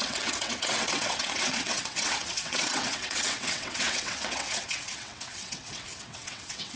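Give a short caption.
A sheet of newspaper rustling and crinkling as it is wrapped by hand around a cloth-wrapped torch.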